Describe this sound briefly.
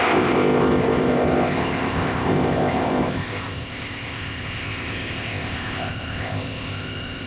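Johnford DMC-2100H CNC bridge mill running with a steady hum.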